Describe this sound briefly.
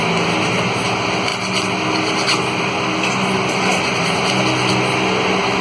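A steady buzzing hum with a few faint clicks now and then.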